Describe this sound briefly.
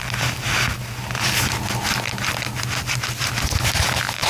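Fingers rubbing and kneading through a person's hair and scalp right at the microphone: a steady, crackly rustling.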